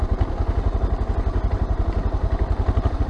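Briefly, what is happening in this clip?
Single-cylinder adventure motorcycle engine running at low revs down a rough dirt descent, with wind noise over the microphone.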